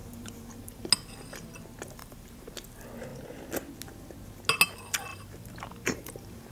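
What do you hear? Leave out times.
Close-miked chewing and biting of a homemade meat chop and borscht.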